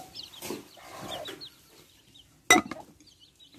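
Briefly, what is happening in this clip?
Chickens clucking.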